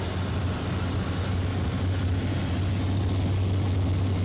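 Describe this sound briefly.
Steady drone of a Cessna Grand Caravan's PT6A turboprop engine and propeller, heard inside the cabin in flight.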